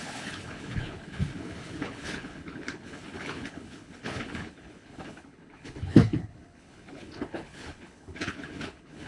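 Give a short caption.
Knocking, scraping and rattling as an item is pushed and shifted around in the storage compartment under an RV couch.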